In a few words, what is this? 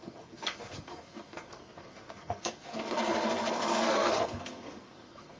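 sewing machine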